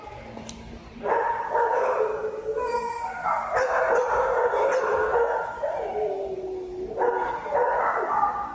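Shelter dogs in kennels barking and howling, with long wavering, yipping cries that start about a second in.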